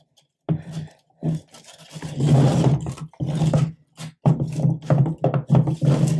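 Hands handling cables and plastic parts, making irregular rustles and knocks in short bursts.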